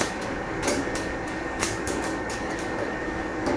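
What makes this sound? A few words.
arc welder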